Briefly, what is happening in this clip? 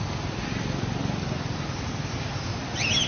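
Steady low outdoor rumble.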